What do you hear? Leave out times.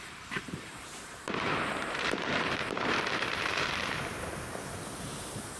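Weco 'Pink Stars' firework fountain burning with a steady hiss.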